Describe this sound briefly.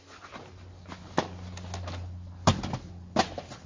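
Sneakers on paving stones and light cardboard packages thudding against and dropping into a cardboard box: a string of irregular sharp knocks.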